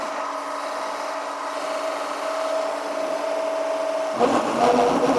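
Variable speed mini lathe turning a 1.25-inch cold rolled steel bar at about 1,000 RPM, its drive whining steadily with several tones. About four seconds in, the cut turns louder and rougher as the tool starts to chatter, which the machinist puts down to too much stick-out of the unsupported bar.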